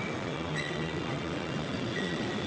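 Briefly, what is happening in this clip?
Steady street traffic noise.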